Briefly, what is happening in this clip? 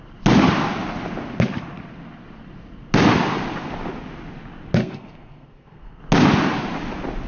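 Red Rhino 'Revolver' 500-gram, 9-shot firework cake firing its shots one by one.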